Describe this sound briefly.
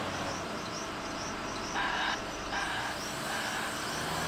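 Hidromek HMK 640 wheel loader's diesel engine working hard as the loader pushes its bucket into a sand pile and backs out with a full load.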